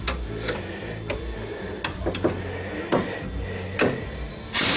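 Scattered light metallic clicks as the strut's clevis bolts are worked by hand, then near the end a pneumatic wrench starts and runs in a short, loud burst.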